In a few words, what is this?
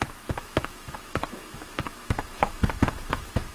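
taps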